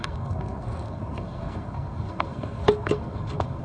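Athletic shoes scuffing and tapping on a concrete shot put circle as a thrower turns through a rotational throw. A few sharp taps come in the last second and a half, the loudest with a brief squeak, as he drives through to the release.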